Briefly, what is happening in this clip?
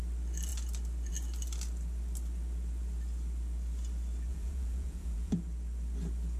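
Dried mixed beans poured from a glass jar into a plastic container, rattling and clattering in three pours.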